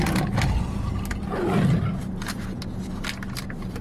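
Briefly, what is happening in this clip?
Paper burger wrapper crinkling and rustling as a burger is bitten into and chewed, over the steady low hum of a car running.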